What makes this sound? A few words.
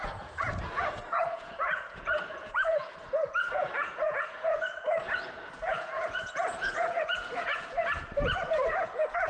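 dog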